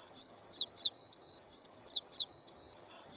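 Songbird singing: the same short phrase of high whistled notes and quick downward slurs starts about a third of half a second in and repeats evenly, about every second and a half.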